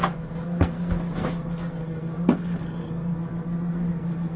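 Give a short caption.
A steady low machine hum.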